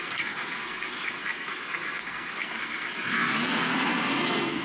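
A pickup truck's engine revving up strongly about three seconds in, then easing off, as the vehicle sets off. Before it there is only low background noise.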